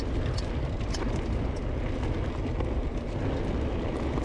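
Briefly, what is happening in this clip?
Mountain bike descending an off-road track: tyres rumbling over the ground and the bike rattling, with scattered sharp clicks and knocks.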